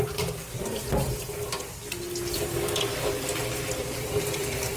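Kitchen faucet running water into a stainless steel sink, with a few sharp knocks as things are handled in the sink during the first seconds.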